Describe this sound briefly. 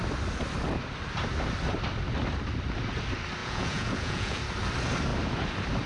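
Wind rushing over the microphone of a moving motor scooter, with the scooter's engine and surrounding city traffic underneath.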